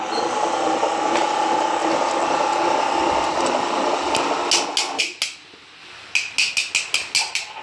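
Plastic toy trucks being handled: a steady hum, then a quick run of sharp ratcheting clicks, about seven in a second and a half, after a short quiet spell.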